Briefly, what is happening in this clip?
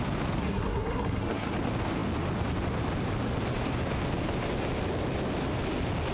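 Steady rush of wind and road noise on a motorcycle-mounted action camera's microphone while riding at road speed, with no speech.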